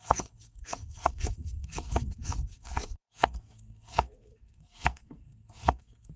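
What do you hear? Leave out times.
Large kitchen knife chopping on a wooden board.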